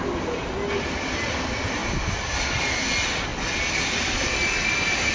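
485-series electric train rolling slowly into the station platform as it arrives. A steady high squeal sets in about half a second in as the train slows.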